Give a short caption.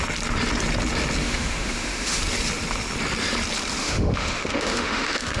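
Mountain bike rolling fast down a gravel and dirt trail: steady tyre noise on loose stones, with rattling and sharp knocks from the bike as it goes over bumps and roots, several of them loud.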